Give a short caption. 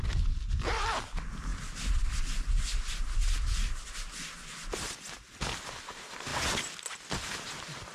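Nylon tent fabric rustling and scraping, with small knocks and clicks as a trekking pole is set in place inside the tent to brace its frame.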